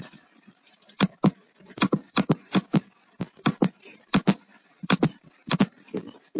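Computer mouse clicking: a run of sharp, irregular clicks, a dozen or more, many in quick pairs, as a brush is dabbed onto a canvas one click at a time.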